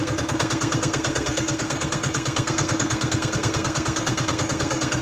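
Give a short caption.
Small engine running steadily at a constant speed, with an even, rapid beat and a steady hum that does not rise or fall.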